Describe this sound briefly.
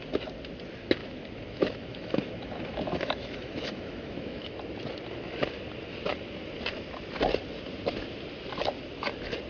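Bicycle rolling over a rocky, gravelly trail: tyres crunching and crackling on loose stones, with many sharp clicks and knocks as the bike jolts over rocks.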